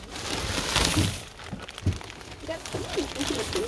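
Clear plastic sheeting crinkling as it is handled, loudest in the first second and a half, with faint voices in the background.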